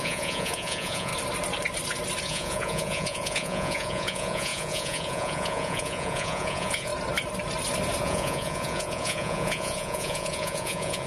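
An egg frying in hot oil in a steel wok, sizzling steadily with many small crackles and pops, over a constant low stove roar.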